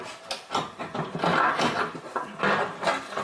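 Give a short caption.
Metal front panel of a Sanyo MOV-112F laboratory oven being worked loose and pulled off.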